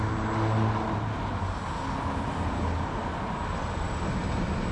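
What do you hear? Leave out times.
Low, steady rumble of road traffic.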